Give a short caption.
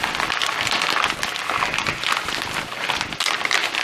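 Plastic vacuum-sealer bag crinkling as it is shaken and turned by hand to toss chicken legs in dry spices, an irregular run of crackles.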